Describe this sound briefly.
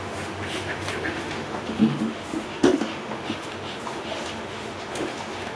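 Siberian husky mother panting rapidly in labor, between puppy births.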